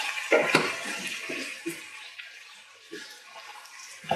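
Artichokes and broad beans sizzling in oil in a pot, the hiss slowly dying down, with a few light clicks.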